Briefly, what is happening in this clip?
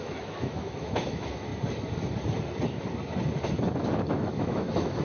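Passenger train running at speed, heard from aboard.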